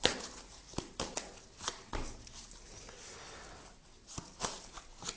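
A deck of tarot cards being shuffled and handled by hand, the cards giving a series of irregular sharp clicks and flicks against each other. One card is drawn and laid down on the spread.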